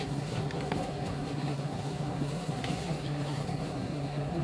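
Nissan Diesel KK-RM250GAN city bus's diesel engine running steadily with a constant low hum, heard with the bus's road and cabin noise.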